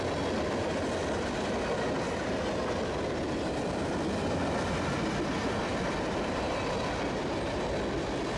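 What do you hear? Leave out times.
Freight train cars rolling past: a steady, loud rumble and clatter of steel wheels on the rails.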